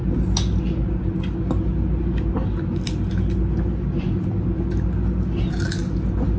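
Crisp fried tuyo (dried salted fish) being broken apart by hand and bitten: a few sharp crunches about 0.5, 2.5 and 5.5 seconds in, with smaller crackles between, over a steady low hum.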